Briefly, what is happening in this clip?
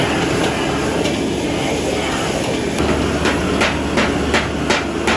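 A commercial gas wok burner running loud and steady under a large wok of frying food, with a metal ladle clanking and scraping against the wok.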